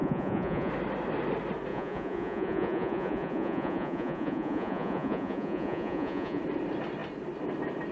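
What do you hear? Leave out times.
A train running past: a steady rail rumble with wheel clatter on the track.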